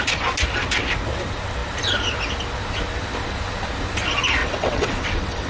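Metal putty knife scraping wax honeycomb and honey off a plastic-foundation hive frame: a quick run of scraping strokes and crackles, then two short squeaks that fall in pitch.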